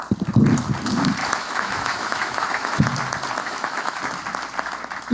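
Audience applauding, starting under half a second in and dying away just before the end, with a single thump about midway that stands out above the clapping.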